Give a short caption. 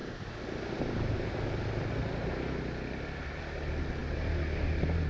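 Hero Xpulse 200's single-cylinder engine running under way.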